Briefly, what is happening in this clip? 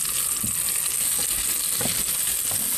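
Eggplant omelette (tortang talong) sizzling in oil in a nonstick frying pan, a steady high hiss.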